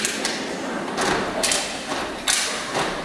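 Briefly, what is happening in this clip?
Step team stepping in unison: sharp rhythmic stomps, claps and slaps in groups of quick hits, each group ringing off into the hall.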